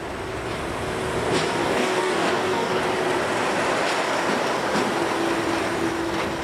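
Diesel locomotive passing close by with its engine running, hauling a train of coaches. The sound grows louder up to about one and a half seconds in and then stays level, with the wheels clacking over rail joints several times as the coaches roll past.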